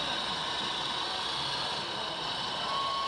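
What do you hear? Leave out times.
Radio-controlled scale model trucks running, a steady mechanical hum and whir.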